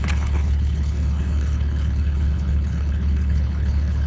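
An engine running steadily at idle, a low, even drone, with one faint click shortly after the start.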